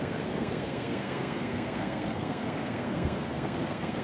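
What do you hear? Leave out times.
Mountain stream rushing over rocks, a steady hiss of running water.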